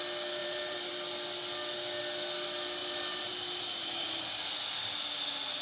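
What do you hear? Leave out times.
CNC router cutting grooves into a sheet of board, its spindle and dust extraction running with a steady, loud whirring noise.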